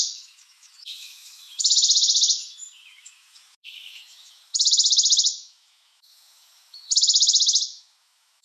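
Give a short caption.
Western Bonelli's warbler singing.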